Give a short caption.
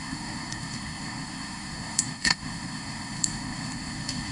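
Computer keyboard and mouse clicks.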